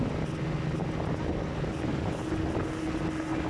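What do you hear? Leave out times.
A river boat's motor running at a steady speed with an even low hum, under heavy wind noise on the microphone from the boat's motion.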